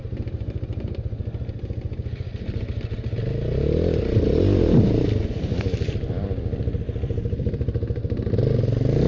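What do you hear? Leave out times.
Dirt bike engine running, revved up in bursts and dropping back again, with sharp knocks and clatter throughout.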